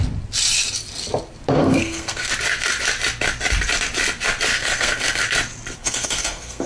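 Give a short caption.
Hand-held salt and pepper grinders being twisted over a blender jar: quick runs of ratcheting clicks.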